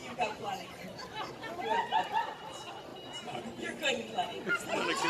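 Speech and background chatter: performers talking over a microphone amid crowd voices, with one long voice swooping up and down in pitch near the end.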